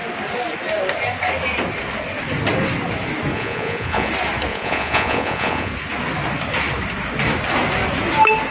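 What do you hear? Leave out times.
Heavy rain with hail falling on corrugated metal roofs: a steady wash of noise scattered with sharp ticks of hailstones striking the sheet metal.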